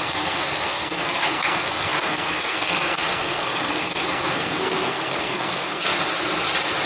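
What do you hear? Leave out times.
Moong dal fritter batter deep-frying in hot oil: a steady sizzling hiss with scattered pops and crackles.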